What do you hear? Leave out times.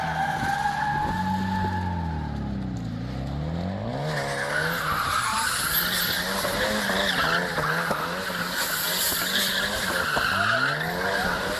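A Tofaş sedan doing donuts.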